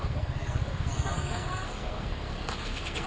Ln., Sec., Bao’an St., Shulin Dist., New Taipei City - in the traditional market
in the traditional market, Cicada sounds, Traffic Sound
Sony PCM D50+ Soundman OKM II